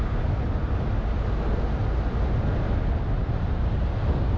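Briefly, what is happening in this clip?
Steady road noise from a moving car: a constant rumble of tyres and wind.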